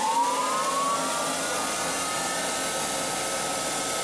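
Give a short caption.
Grizzly G0602 lathe's VFD-driven motor and headstock spindle running at full 120 Hz speed.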